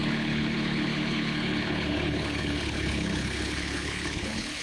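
Cordless jigsaw running at a steady speed as it cuts through a wooden lath, then dying away about four and a half seconds in as the cut finishes.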